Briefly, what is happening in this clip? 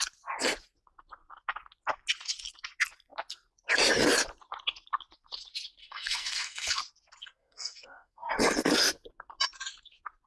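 Close-miked chewing of spoonfuls of rice in gravy: a run of small wet crackles and clicks.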